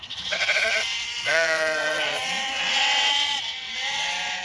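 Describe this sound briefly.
A flock of Zwartbles sheep bleating, many overlapping calls one after another.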